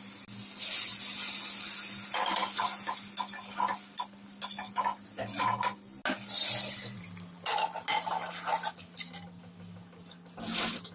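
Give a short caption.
A metal spoon stirring and scraping a thick beef-and-pea masala in a metal cooking pot, with repeated clinks against the pot.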